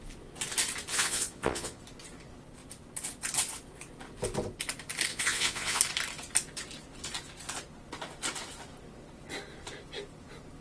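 Foil trading-card pack wrapper crinkling and tearing in gloved hands as the pack is opened, in several bursts of rustling, the longest from about three to six seconds in.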